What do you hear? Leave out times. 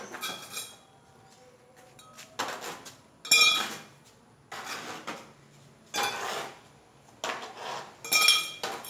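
Metal frame-pool tubes knocking and clinking against each other and the concrete floor as they are picked up and laid down, in a dozen or so separate knocks, several ringing briefly.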